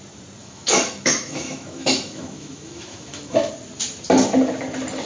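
Kitchen clatter: a handful of sharp knocks of a bottle and utensils against the gas stove and a steel kadai, spaced a second or so apart, then a steady whining tone that starts about four seconds in.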